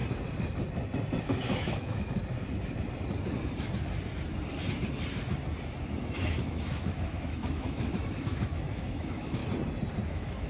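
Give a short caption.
A container freight train passing through at speed.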